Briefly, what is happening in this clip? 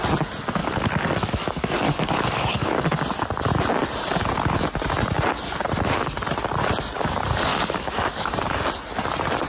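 Footsteps in deep snow, a steady walking rhythm of repeated crunching steps.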